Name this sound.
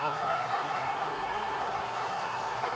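noise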